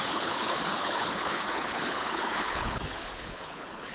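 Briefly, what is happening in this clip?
Small, fast trout stream rushing over rocks in a shallow riffle, a steady hiss of water close to the microphone.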